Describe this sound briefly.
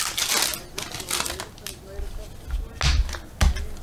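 Foil trading-card pack wrappers being torn open and crinkled by hand, in several short bursts of ripping and rustling.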